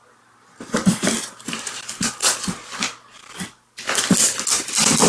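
A kitten dragging a plush floor mat across a laminate floor: scuffing and scraping in a string of short bursts, with a brief pause about four seconds in and the loudest scrapes near the end.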